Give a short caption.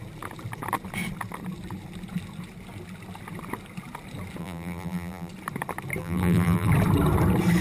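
Scuba regulator breathing underwater.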